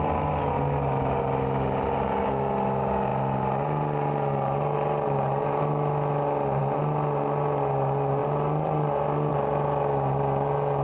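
Diesel pickup truck engine held at high revs under full load while pulling a weighted sled down the track: a loud, steady drone that wavers slightly in pitch.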